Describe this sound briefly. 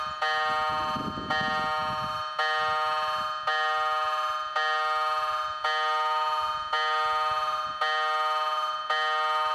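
A level crossing warning bell rings continuously, its metal gong struck over and over in an even rhythm. It warns that a train is approaching.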